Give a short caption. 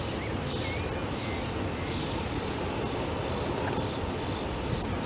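Common starling chicks in a nest under the roof eaves screeching for food: a long run of short, high-pitched calls repeated rapidly over a steady background noise. It is begging set off by a parent bird landing at the nest with food.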